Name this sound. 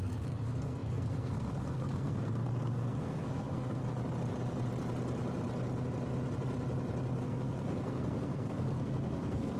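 car engine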